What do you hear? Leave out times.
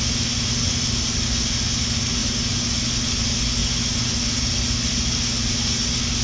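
Steady low hum and hiss from the workshop, with a few faint light clicks of metal as a screwdriver works the set screw in the lathe headstock's pulley.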